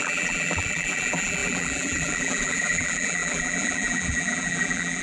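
Hydraulic oil flowing back into the backstay reservoir as the cylinder's pressure is let off: a steady hiss with high whistling tones and small clicks.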